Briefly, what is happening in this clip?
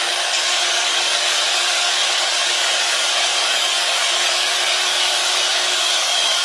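Portable band saw running steadily as it cuts the legs off a hard plastic console bracket: an even whirring hiss with a faint steady hum and hardly any change in level.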